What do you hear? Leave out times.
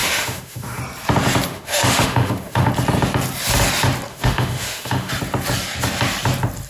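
Hands kneading a soft egg dough wet with melted butter and rum on a wooden pastry board: irregular squishing and rubbing.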